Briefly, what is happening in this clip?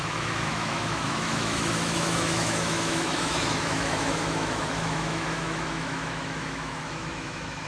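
A motor vehicle's engine passing nearby.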